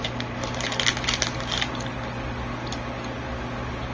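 Small clicks and crinkles from a plastic gummy-candy wrapper being handled while Trolli gummy candies are chewed, most of them in the first two seconds.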